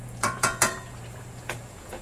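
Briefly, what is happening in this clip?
Wooden spatula stirring thick mung bean soup in a stainless steel wok.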